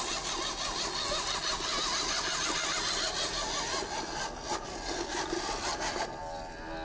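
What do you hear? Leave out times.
A small electric RC crawler's 260 brushed motor and gearbox whining as it drives over rock and dirt.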